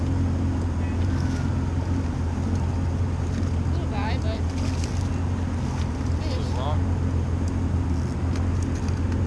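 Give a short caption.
Boat engine running with a steady low hum, under water and wind noise.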